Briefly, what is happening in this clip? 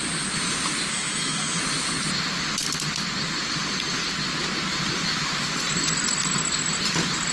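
Rainforest insects trilling steadily in high, even tones.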